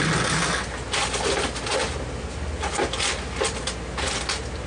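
Small plastic embellishments and their packets being sorted through by hand: light, irregular clicks and rustling.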